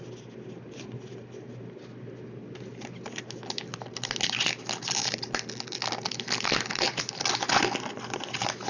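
Foil wrapper of a 2014 Topps Valor football card pack being torn open and crinkled by hand. It is quiet handling at first, then a run of sharp crackles starts about two and a half seconds in, loudest in the middle and stopping shortly before the end.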